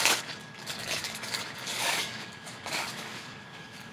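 Thin plastic packaging crinkling and rustling in several short, faint bursts as an item is worked out of it.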